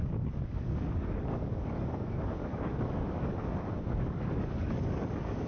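Wind buffeting the microphone: a loud, unsteady low rumble.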